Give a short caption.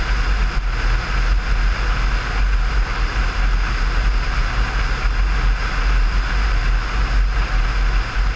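Honda VTX1300's V-twin engine running steadily at cruising speed, mixed with steady wind rush over the handlebar-mounted camera's microphone.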